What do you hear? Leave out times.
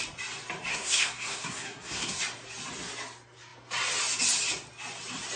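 Hand plane taking shavings along the edge of a pine board. After a few scattered scrapes.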